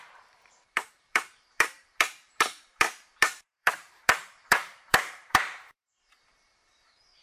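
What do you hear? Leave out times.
Hatchet striking peeled wooden poles.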